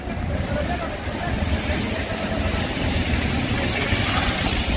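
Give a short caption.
Street traffic: vehicle engines running.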